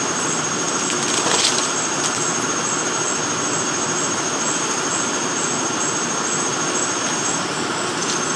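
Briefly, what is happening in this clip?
Steady chorus of insects trilling.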